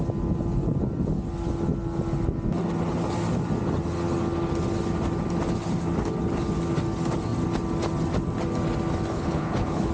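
A 1960s motorboat's engine running steadily under way, a constant droning hum, with wind buffeting the microphone.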